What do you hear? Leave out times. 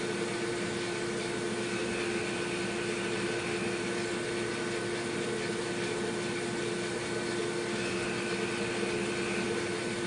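CNC milling machine taking a light finishing pass with a quarter-inch end mill at about 4,000 RPM, under flood coolant: a steady spindle whine over the hiss of cutting and coolant spray.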